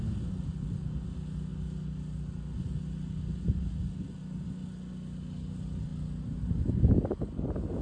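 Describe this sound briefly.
Zero-turn mower engine running.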